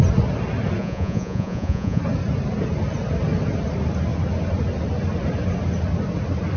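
Distant Boeing 737 jet engines: a low, steady rumble as the airliner rolls out along the runway after landing, with a brief louder surge right at the start.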